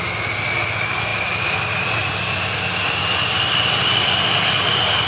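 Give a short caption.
GE CM22-7i diesel-electric locomotive (SRT 4500 series, Cummins KTA-50L engine) running as it approaches, its steady low engine drone growing gradually louder.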